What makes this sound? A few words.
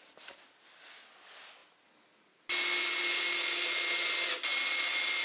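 drill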